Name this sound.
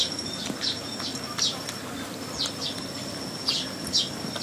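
animal chirps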